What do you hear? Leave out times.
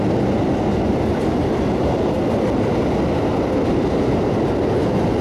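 Class 56 diesel locomotive 56312 running past at speed.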